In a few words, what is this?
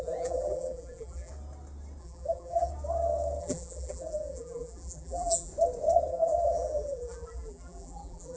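dove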